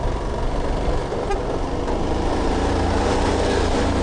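Royal Enfield Himalayan's single-cylinder engine running as the motorcycle rides on, with a steady rush of wind noise; the engine note grows stronger about halfway through. A brief horn toot about one and a half seconds in.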